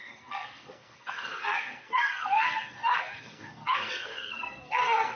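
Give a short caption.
Dogs scuffling.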